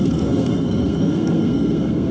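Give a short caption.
Steady cabin noise inside a Boeing 737-800 rolling out on the runway after landing: a loud, even rumble from its jet engines and the rolling airframe, with a faint high whine above it.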